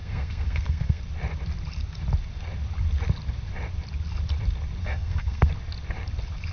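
Sea kayak paddling: the paddle blades dip and splash in the sea at an uneven pace, with sharper splashes just after the start and about five and a half seconds in, over a steady low rumble.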